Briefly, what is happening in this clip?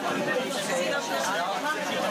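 A group of people chatting at once, many voices overlapping in a steady babble of conversation.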